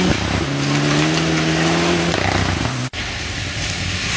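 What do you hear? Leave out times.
Rally cars accelerating hard out of a gravel corner one after another, each engine's pitch climbing and dropping back with quick upshifts over the hiss and spray of gravel thrown by the tyres.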